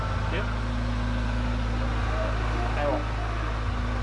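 A loud, steady low mechanical hum that does not change, like a motor running, with a voice quietly saying 'tenang' twice over it.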